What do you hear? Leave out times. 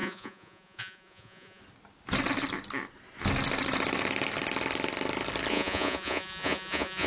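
Miniature single-cylinder air-cooled hit-and-miss engine hand-started by its flywheel: two short bursts of firing.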